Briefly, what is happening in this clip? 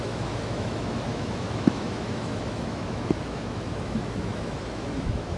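Steady outdoor hiss of wind and open-air ambience.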